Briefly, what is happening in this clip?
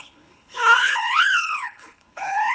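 A baby's voice in two long, high-pitched squeals that rise and fall in pitch.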